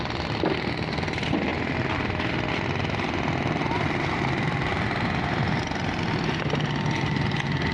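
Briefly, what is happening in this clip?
Electric jackhammer breaking up old road asphalt: a continuous, rapid hammering, with a few sharper knocks.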